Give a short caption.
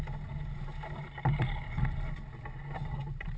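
Canoe being paddled through a narrow mangrove creek: steady low rumble of water on the hull and paddle strokes.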